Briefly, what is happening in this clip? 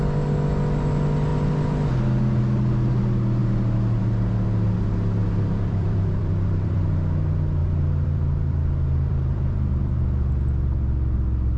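Turbocharged 6.0 L LQ4 V8 at wide-open throttle, heard from inside the cabin.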